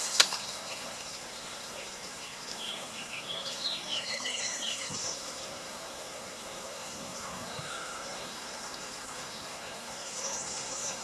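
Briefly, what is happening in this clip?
Small birds chirping in short bursts over a faint steady background, while a diesel locomotive hauling tank wagons approaches in the distance.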